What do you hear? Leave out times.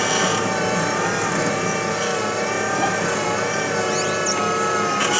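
Electric stand-up reach truck running, its motors whining as it moves in and the hydraulic pump raises the mast; the whine rises and wavers.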